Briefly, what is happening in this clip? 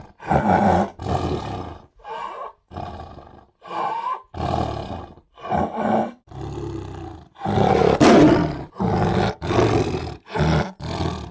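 Big cat roaring.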